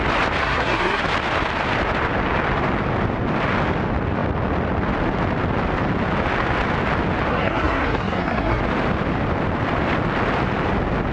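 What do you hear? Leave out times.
Steady wind rushing over a camera microphone on a moving Yamaha Tricity scooter, mixed with the scooter's running and road noise.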